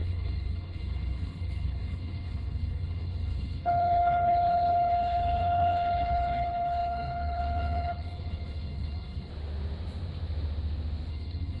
小琉球遊客中心, Hsiao Liouciou Island - in the Park
Outside the visitor center, Distant ship's whistle
臺灣省 (Taiwan), 中華民國